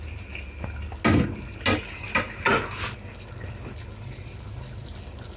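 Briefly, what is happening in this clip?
Wooden spatula stirring thick chicken curry in a steel pot: quiet wet stirring with scattered knocks and scrapes against the pot.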